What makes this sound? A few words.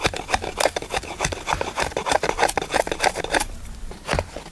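wood scraping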